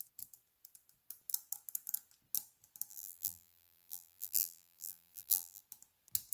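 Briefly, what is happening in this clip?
Small magnetic balls clicking as they snap onto each other by hand: many quick, sharp, irregular clicks.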